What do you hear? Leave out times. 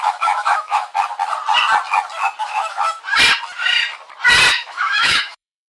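A flock of flamingos honking, many calls overlapping in a continuous clamour.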